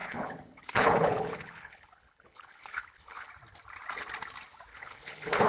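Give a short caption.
Pond water splashing and sloshing in irregular bursts as a plastic basket scoops netted live fish, which thrash at the surface. Several louder splashes stand out.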